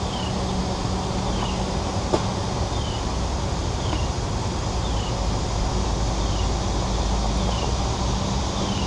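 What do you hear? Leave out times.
Outdoor ambience.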